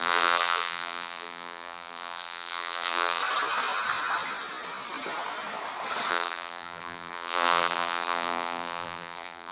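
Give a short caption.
Small sea waves lapping and washing.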